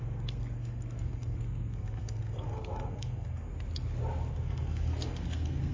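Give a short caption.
Baby macaque chewing a slice of fruit.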